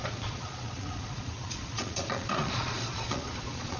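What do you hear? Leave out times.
Screwdriver driving the small screws back into a QNAP NAS's steel drive cage: irregular light clicks and ticks of bit, screw and metal, in scattered clusters.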